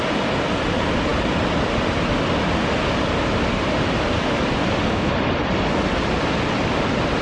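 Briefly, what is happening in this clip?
Floodwater rushing out through all of Imawatari Dam's spillway gates at once and churning in the river below, a steady, unbroken rushing noise.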